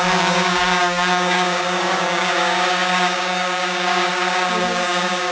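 A swarm of killer bees buzzing in a dense, steady drone.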